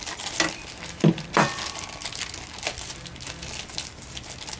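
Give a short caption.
Small metal parts clinking and clicking as a steel cable connector is handled and fitted into a metal electrical box: scattered sharp clicks.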